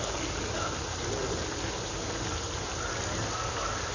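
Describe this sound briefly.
Oil sizzling steadily around ring doughnuts frying in a frying pan, with a fine, even crackle of bubbling.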